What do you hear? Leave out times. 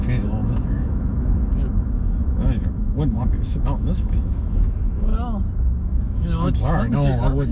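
Steady low rumble of a car's engine and tyres heard from inside the cabin while driving along a city street, with a few scattered short clicks.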